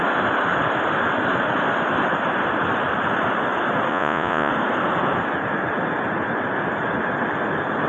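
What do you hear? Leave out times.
Muddy floodwater of a flash flood rushing over boulders, a steady loud rush of water.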